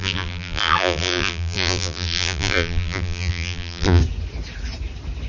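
Plastic acrylic paint bottles being handled, picked up and set down on a cutting mat: light rattles and taps with three sharper knocks spread through.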